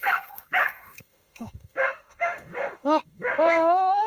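Buck goat bleating in a string of short calls, then one longer bleat rising slightly in pitch near the end: a buck's courtship calls to a doe.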